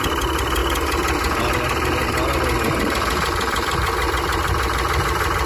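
Ford 3600 tractor's three-cylinder diesel engine idling steadily, with an even beat.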